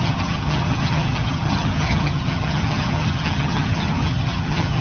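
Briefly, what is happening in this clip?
Tractor engine running at a steady speed, a deep, even drone.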